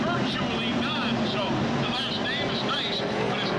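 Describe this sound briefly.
NASCAR Camping World Truck Series race trucks' V8 engines running around a dirt oval, several at once, their pitch rising and falling over and over as they accelerate and pass.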